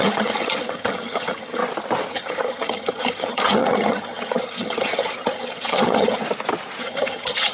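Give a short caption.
Leaves and stems rustling and snapping as forest plants are handled and cut.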